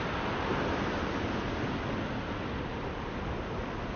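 Steady rush of sea waves washing against a rocky shore.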